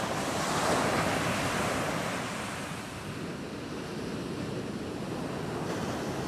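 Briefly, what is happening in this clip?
Ocean surf.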